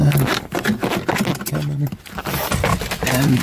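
A video cable being pulled up through a car dashboard, with scraping and clicking of wire against plastic trim throughout. Three short hums of a voice come near the start, in the middle and near the end.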